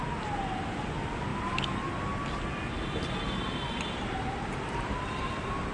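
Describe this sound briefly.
A siren wailing.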